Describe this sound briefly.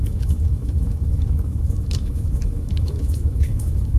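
Wood fire burning in a fireplace: a steady low rumble of flame with scattered sharp crackles and pops from the burning logs.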